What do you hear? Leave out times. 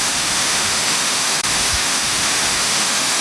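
Waterfall pouring into a rock plunge pool: a loud, steady rush of falling water.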